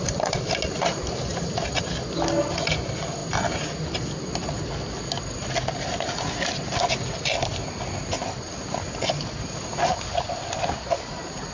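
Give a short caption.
Scattered soft clicks, crackles and taps of fingers prying and breaking apart a split bamboo shoot.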